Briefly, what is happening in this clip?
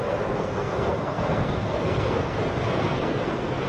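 Jet engines of an All Nippon Airways Boeing 787-9 (Rolls-Royce Trent 1000s) on final approach to land.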